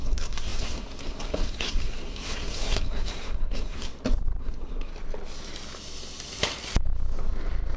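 Loud crinkling and crackling of plastic packaging being handled and torn close to the microphone, with many sharp clicks and a low rumble of handling.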